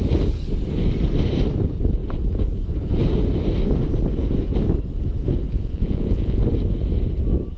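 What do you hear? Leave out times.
Wind buffeting the microphone of a bike-mounted camera, mixed with the rumble of BMX tyres rolling over the paved and dirt track.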